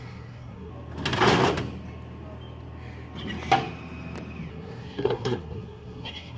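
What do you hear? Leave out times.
Dixie Narco BevMax DN5800 drink vending machine delivering a bottle.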